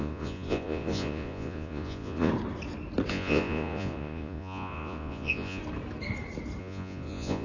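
Tennis ball struck by racquets and bouncing on a hard court during a rally: a string of sharp pops spaced a second or so apart in a large indoor hall.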